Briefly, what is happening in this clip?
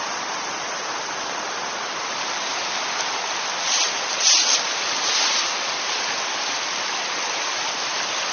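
A small rocky stream running, a steady rushing of water.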